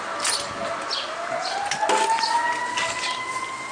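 Siren sliding slowly up in pitch from about one and a half seconds in, then holding, with a few sharp clinks of hand tools, the loudest about two seconds in.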